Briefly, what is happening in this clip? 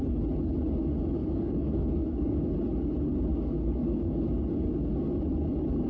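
Boeing 737-700 taxiing, heard from inside the cabin: a steady low rumble of its CFM56 jet engines at taxi power.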